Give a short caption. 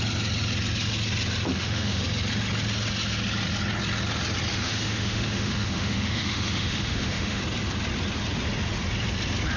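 Freight train passing.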